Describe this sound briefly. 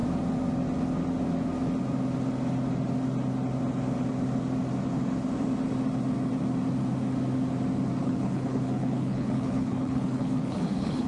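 Piper Turbo Arrow's turbocharged six-cylinder engine and propeller running at full takeoff power, a loud steady drone through the takeoff roll and climb-out.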